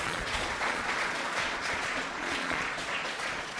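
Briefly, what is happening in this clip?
Audience applauding: many people clapping steadily.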